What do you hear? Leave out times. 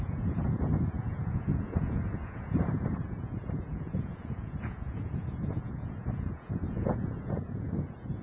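Space Shuttle Discovery's solid rocket boosters and main engines heard from far off during ascent: a low, uneven rumble that swells and fades, with a few faint crackles.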